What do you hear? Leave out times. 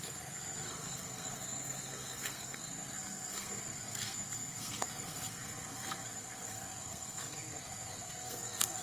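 Forest ambience.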